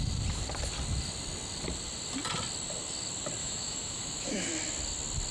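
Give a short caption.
Steady, high-pitched insect chorus droning without a break.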